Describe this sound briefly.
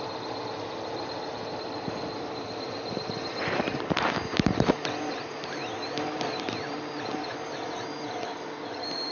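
Mendel Max 2.0 3D printer running: a steady high whine and a lower hum from its stepper motors and fans.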